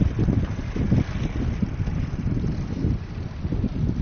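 Wind buffeting the microphone of a camera moving along with a bicycle: a rough, uneven low rumble that rises and falls in gusts.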